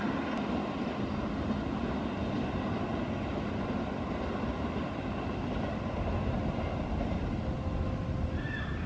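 Freight train of tank wagons rolling away along the track: a steady, distant rumble of wheels on rails.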